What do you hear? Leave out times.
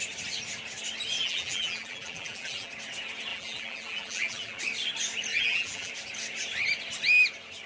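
A flock of budgerigars chattering continuously, many short chirps and squawks overlapping, with a few sharper calls standing out. A faint steady hum lies underneath.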